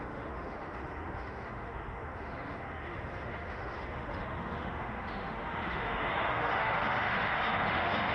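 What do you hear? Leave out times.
Airbus A400M military transport flying a low pass overhead, the drone of its four TP400 turboprops and eight-bladed propellers.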